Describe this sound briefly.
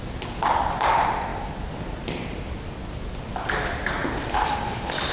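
Table tennis doubles rally: the ball clicking off the bats and the table, echoing in a sports hall. Two hits come early.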